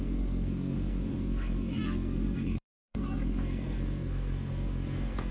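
Sport motorcycle engine idling steadily, with the sound cutting out completely for a moment about two and a half seconds in.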